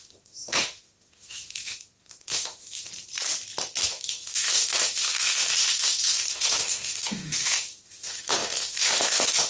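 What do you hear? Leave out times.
Thin clear plastic wrap crinkling and crackling as it is peeled and crushed off hard plastic blind capsule balls.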